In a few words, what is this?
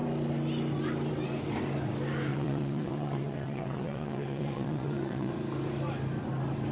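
race car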